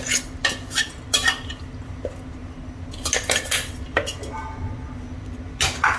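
Metal spoon scraping and clinking against a steel mixer-grinder jar and a bowl, in about six short bursts of clatter spread over the seconds, as ground dry-fruit powder is spooned out.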